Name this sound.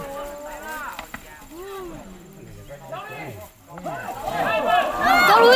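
human voice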